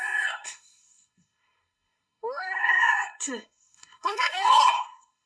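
Three drawn-out, high-pitched exclamations from a man ('waouh', then 'regardez'), each sliding up in pitch and then holding before breaking off. There is silence between them, and no wind noise is heard.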